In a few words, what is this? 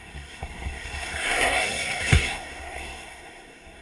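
motorcycle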